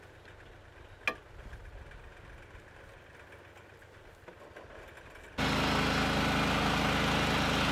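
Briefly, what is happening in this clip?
Lucas swing-blade sawmill's engine running at a low idle, with three sharp knocks of sawn boards being stacked.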